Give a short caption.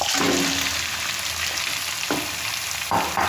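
Raw chicken pieces tipped into hot oil and fried ginger-garlic paste in a pan, sizzling steadily.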